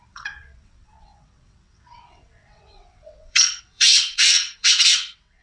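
Caged black francolin (kala teetar) calling: a little past halfway, four loud, harsh notes in quick succession, all over in under two seconds. Faint soft chirps come before them.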